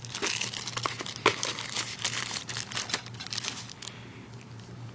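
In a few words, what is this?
paper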